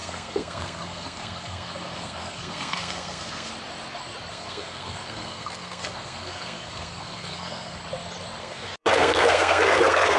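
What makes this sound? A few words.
stream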